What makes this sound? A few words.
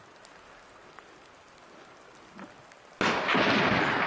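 gunshot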